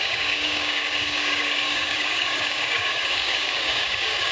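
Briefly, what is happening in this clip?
A 1/16 scale RC tank's electric drive gearboxes and metal tracks running, giving a steady, dense mechanical rattle and whir as it drives.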